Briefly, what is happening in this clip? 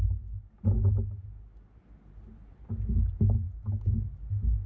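Kayak being paddled: irregular paddle strokes and knocks in the water.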